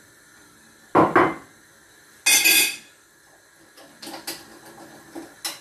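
Utensil clinking and scraping against a bowl while pancake batter is stirred: two quick knocks a little over half a second in, a louder clattering scrape about halfway through, then lighter clinks.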